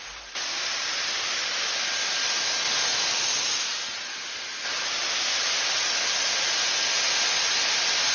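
Dyson Airwrap with its soft smoothing brush attachment blowing air through the hair: a steady rushing hiss. It comes on abruptly about half a second in, drops for about a second near the middle, then runs again and fades near the end.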